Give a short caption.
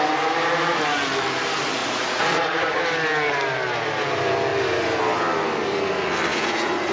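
Racing motorcycle engines at high revs as MotoGP bikes pass at speed, several at once. The engine pitch keeps rising and falling through gear changes, braking and acceleration.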